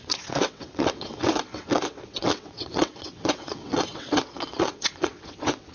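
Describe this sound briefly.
Close-miked chewing of a crispy dish topped with flying fish roe.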